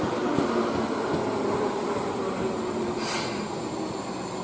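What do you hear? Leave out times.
Seibu New 2000 series ten-car electric train running past, wheels rumbling on the rails with a humming tone that slowly falls in pitch. The sound fades as the last car goes by.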